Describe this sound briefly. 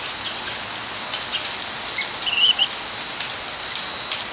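Black-bellied whistling duck ducklings peeping: faint, scattered high chirps.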